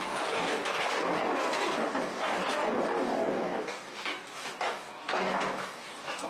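Knocks and clatter of several people moving about a small room, with a plastic chair being lifted and moved.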